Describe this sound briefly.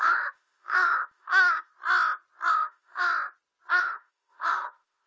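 Large-billed crow calling.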